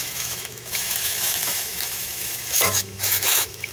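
Hot-wire foam cutter's heated guitar-string wire melting through styrofoam with a faint steady sizzle, the foam crinkling as it is pushed along. About three seconds in come a couple of louder, short scratchy crunches of the foam being handled.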